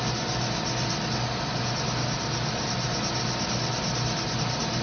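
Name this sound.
crayon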